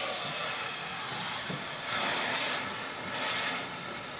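A whole seasoned pork leg sizzling in hot lard in a thick hammered-aluminium pot, a steady hiss of meat searing in fat that swells briefly a couple of times.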